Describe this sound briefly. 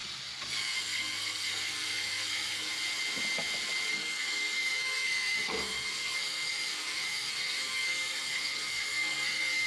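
The small electric motors and plastic gearing of a tracked LEGO Technic RC straddle carrier whirring as it drives on its tracks and works its container spreader.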